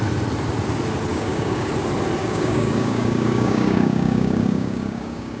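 Road traffic passing on a roadside street, motorbikes among it; one vehicle's engine swells to its loudest about three to four seconds in, then fades away.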